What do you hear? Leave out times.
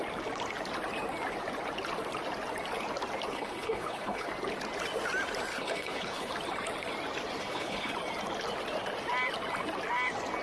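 Outdoor countryside ambience: a steady rushing hiss with a few scattered short calls.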